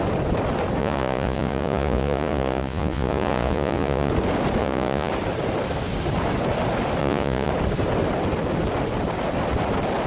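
Strong wind buffeting the microphone over a rough sea, with waves surging and breaking underneath. The noise is loud and steady.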